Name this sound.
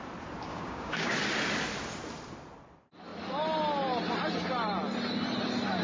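bulldozer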